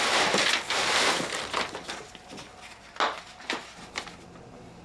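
Handling noise as a package is opened and its contents taken out: a rustling noise that fades, then three sharp clicks of a hard plastic object about half a second apart.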